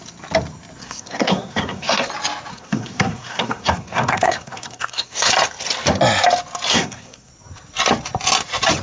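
Irregular scrapes and knocks of a Suzuki Carry Futura transmission block being pulled by hand over broken concrete from under the car, catching and shifting in a tight space.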